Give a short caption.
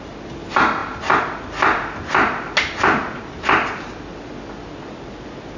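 Kitchen knife chopping daikon radish on a wooden cutting board.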